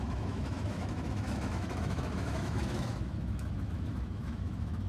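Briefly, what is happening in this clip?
Dirt-track race car engines running at speed around the track, a loud, steady engine drone.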